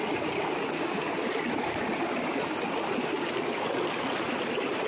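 A stream flowing steadily, an even wash of running water.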